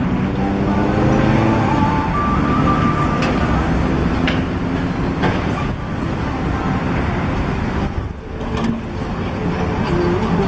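Diesel engines of a Komatsu PC120 hydraulic excavator and a cement mixer truck running. The engine note rises and falls as the excavator works its boom and bucket, with a few sharp knocks in the middle.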